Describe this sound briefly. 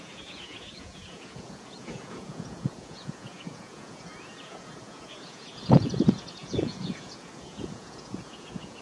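Small birds chirping on and off over a faint outdoor hiss.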